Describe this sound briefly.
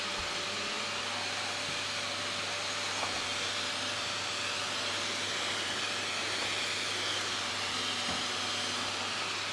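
Maytag Satellite vacuum cleaner running steadily while vacuuming: a constant whine with a steady hum, its tone shifting slightly as the tool is worked, and a few light knocks.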